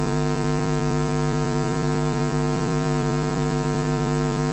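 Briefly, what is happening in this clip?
Steady electrical mains hum: a low drone made of a stack of even overtones, with no change in pitch or level.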